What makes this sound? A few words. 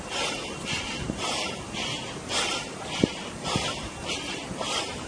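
breathing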